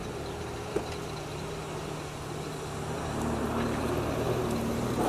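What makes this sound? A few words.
excavator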